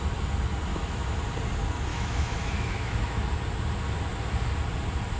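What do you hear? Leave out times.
JR Freight EF210 electric locomotive pulling a freight train away slowly: a steady hum of its cooling blowers and inverter, several steady tones over a low rumble, with the growl of its nose-suspended traction motors underneath.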